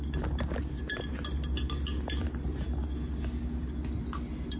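Scattered light clinks and taps of a blender jar against a stainless steel bowl as ground oats are poured and knocked out of it, over a low steady hum.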